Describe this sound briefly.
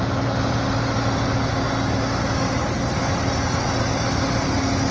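Wirtgen W 100 H cold milling machine at work: its diesel engine runs under load with a steady hum while the milling drum grinds off the asphalt road surface. The sound is loud and unchanging throughout.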